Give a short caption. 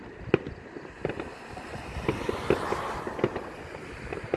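Many distant fireworks going off across a wide area.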